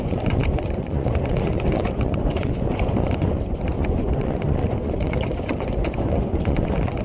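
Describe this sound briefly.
Downhill mountain bike descending a rough dirt trail: continuous tyre noise over dirt and leaves, with frame and suspension rattling and knocking over rocks and roots.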